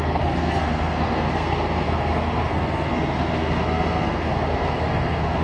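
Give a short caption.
Helicopter running, a steady drone of rotor and turbine engine that does not change.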